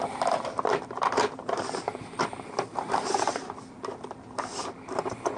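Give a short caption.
Plastic bento box lid being fitted and pressed down onto the box: scattered light plastic clicks and knocks at irregular times, with some rustling between them.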